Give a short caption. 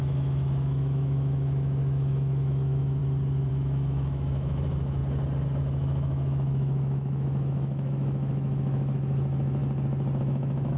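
Robinson R44 Raven helicopter's piston engine and rotors running, heard inside the cabin: a loud, steady drone with a strong low hum, on a landing approach.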